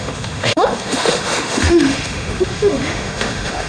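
Water splashing from a child's swimming strokes in a pool, with brief faint voices.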